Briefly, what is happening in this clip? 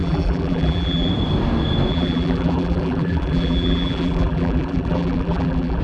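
A train moving through a station.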